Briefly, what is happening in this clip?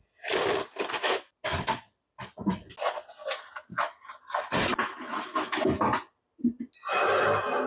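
Kitchen handling sounds: sharp knocks and clicks of cabinet doors and a folding step ladder, with scraping between them.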